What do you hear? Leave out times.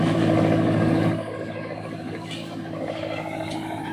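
Diesel engines of a JCB 3DX backhoe loader working its bucket and a Swaraj tractor standing beside it, running with a steady hum.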